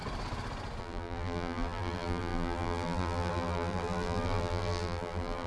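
BMW G310 GS single-cylinder motorcycle engine running at low speed in stop-and-go city traffic, a steady low rumble.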